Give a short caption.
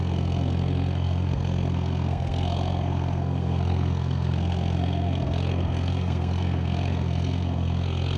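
1942 Farmall H tractor's four-cylinder engine running steadily as the tractor is driven across a pasture.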